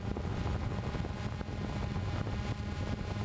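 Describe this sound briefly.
DJI Phantom quadcopter's four electric motors and propellers buzzing steadily in flight, with wind rumbling on the microphone of the GoPro mounted on it.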